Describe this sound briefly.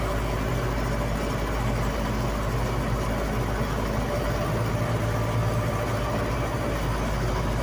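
Engine of a snow-plough vehicle running steadily under way, heard from inside its cab.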